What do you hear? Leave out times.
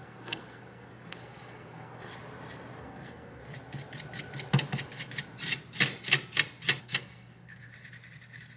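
A tissue rubbing stubborn, very dry old thermal paste off a graphics card's GPU die.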